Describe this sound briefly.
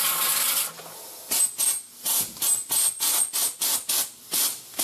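A 7-inch electric polisher/sander with an abrasive disc grinding down the MIG welds on a sheet-metal patch panel seam, its motor whine wavering with the load.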